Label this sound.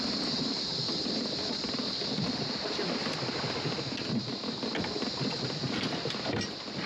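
boat deck knocks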